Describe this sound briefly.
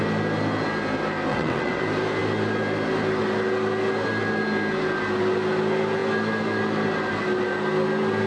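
1990 Eureka Model 1432 Type B bag upright vacuum cleaner running steadily while being pushed across carpet, a constant motor hum with a high whine over it.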